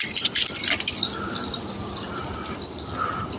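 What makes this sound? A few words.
dog paws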